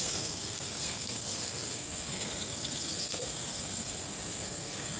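Insects chirring in the background: a steady, high-pitched trill with a faint click or two.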